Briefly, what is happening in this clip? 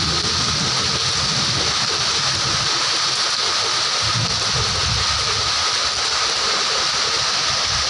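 Steady downpour of rain splashing on wet concrete, puddles and lawn, an even hiss throughout.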